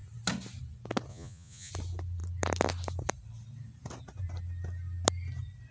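Scattered sharp clicks and rustles of handling, over a low hum that comes and goes in stretches of a second or so.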